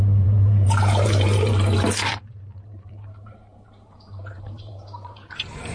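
Bidet attachment on a toilet seat turned on by its dial: water spray hisses for about a second and a half, starting about half a second in, over a steady low hum that drops away soon after.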